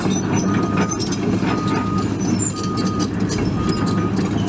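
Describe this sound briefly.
2011 Komatsu PC200LC-8 HD excavator running, its 6.7-litre six-cylinder turbo diesel going steadily.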